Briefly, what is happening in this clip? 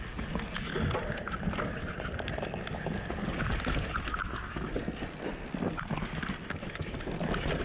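Mountain bike riding fast down a dirt forest trail. The tyres rumble over the ground, and the bike rattles and knocks sharply and often over roots and bumps.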